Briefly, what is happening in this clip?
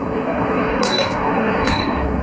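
Prestige PIC 20 induction cooktop's push buttons being pressed one after another, each press a click with a short high beep, more than a dozen in irregular succession. The cooktop's cooling fan runs steadily underneath.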